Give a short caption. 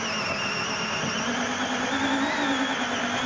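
DeWalt cordless drill boring a hole up through a wooden wall plate. The motor runs with a steady whine under load, wavering in pitch as the bit cuts.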